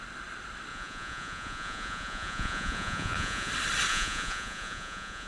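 Waves breaking and washing over coastal rocks, the surf swelling to a peak about three and a half seconds in and then easing, with wind gusting on the microphone. A single sharp click about three seconds in.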